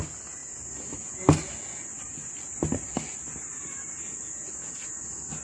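Several short, sharp cracks and knocks as the heel of a knife levers apart the two halves of a stingless bee hive box at its join; the loudest is about a second in. A steady high-pitched insect chirr carries on in the background.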